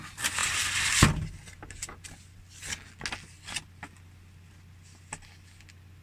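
Plastic miniature-figure sprue handled and turned in the fingers: a rustle with a sharp click about a second in, then scattered light clicks that die away.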